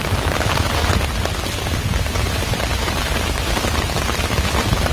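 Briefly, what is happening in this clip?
Heavy rain pouring steadily in a dense, even hiss of drops on the street and surfaces, with a steady low rumble underneath.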